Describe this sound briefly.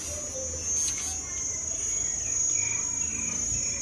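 Insects droning without a break at a high, even pitch, with short scattered bird chirps.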